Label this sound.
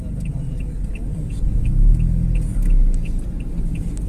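truck engine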